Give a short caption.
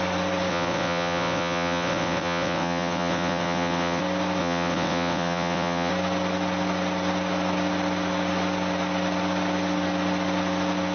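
Blastcrete Mason Mate mixer-pump running steadily with an engine-like hum.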